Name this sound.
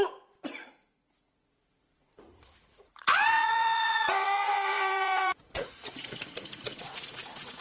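water tap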